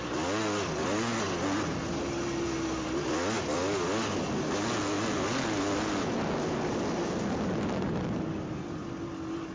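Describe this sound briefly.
Yamaha Blaster ATV fitted with a YZ400 engine, ridden hard on a tight trail: the engine runs at a steady pitch.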